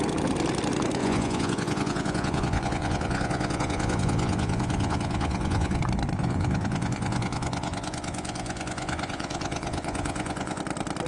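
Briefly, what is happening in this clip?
Kolm 155 engine of a large CARF Spitfire RC model airplane, its pitch rising and falling as the plane flies in.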